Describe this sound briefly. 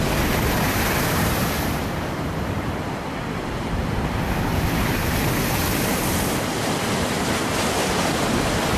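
Stormy sea surf with wind.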